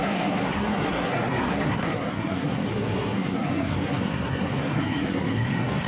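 Heavy diesel engines of fire appliances running steadily, with a slight drop in level about one and a half seconds in.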